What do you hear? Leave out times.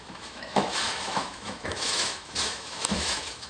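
Tissue paper rustling and crinkling in uneven bursts, with a few light clicks and knocks of a cardboard shoebox being handled, as sneakers are lifted out of their tissue wrapping.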